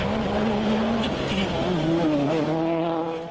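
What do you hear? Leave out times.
World Rally Car's 1.6-litre turbocharged four-cylinder engine running hard on a special stage, its revs rising and falling repeatedly.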